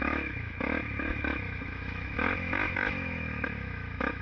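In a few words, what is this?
dirt bike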